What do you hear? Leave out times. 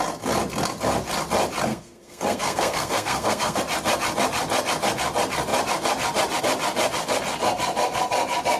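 Fox tail hand saw cutting through a length of wood held in a vise, with fast back-and-forth rasping strokes.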